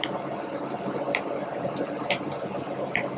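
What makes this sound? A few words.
click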